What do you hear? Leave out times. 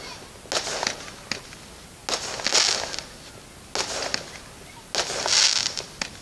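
Fireworks going off.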